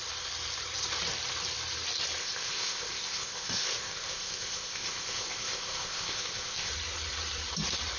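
Chicken strips frying in butter and oil in an enamelled cast-iron pot, a steady sizzle, with a few sharp clicks of metal tongs against the pot as the pieces are turned.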